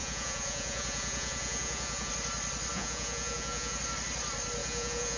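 Portable bandsaw sawmill's engine running steadily with the blade turning, an even low pulse under a constant hum.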